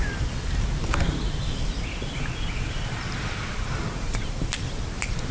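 Riverbank ambience: a low wind rumble on the microphone with faint bird calls. About four and a half seconds in come two sharp clicks, about half a second apart.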